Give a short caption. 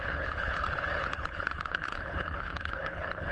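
Onboard sound of an IMCA Modified dirt-track race car's V8 engine running hard at racing speed, heard from inside the cockpit. The engine note is steady and loud, without big rises or drops in pitch.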